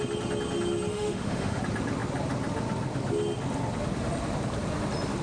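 Busy road traffic: a vehicle horn sounds until about a second in and briefly again later. Motor scooter and auto-rickshaw engines run past, with voices from people on the street.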